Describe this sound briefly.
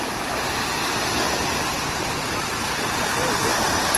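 Small waves breaking and washing up on a sandy beach in a steady wash of surf, with wind buffeting the microphone in a low, uneven rumble.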